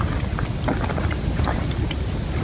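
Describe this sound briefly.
Domestic cat lapping water from a plastic basin: faint, irregular wet clicks of its tongue.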